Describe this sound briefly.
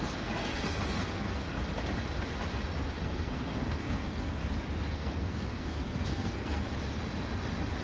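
Freight cars of a mixed manifest train (autoracks, tank cars, boxcars, covered hoppers) rolling past: a steady rumble of steel wheels on rail, with a few faint clicks.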